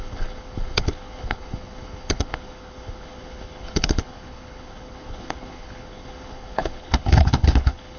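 Scattered single clicks of a computer mouse, then near the end a quick run of louder keyboard key taps, over a faint steady hum.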